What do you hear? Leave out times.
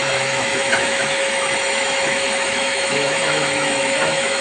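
Vacuum cleaner running steadily through a long hose, a constant whine over the rush of air, sucking the clog out of a split-type air conditioner's drain pipe.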